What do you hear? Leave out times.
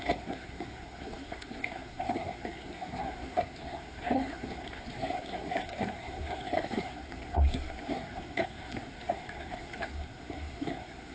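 Muffled underwater ambience picked up by a GoPro in its waterproof housing: faint, scattered small clicks and ticks.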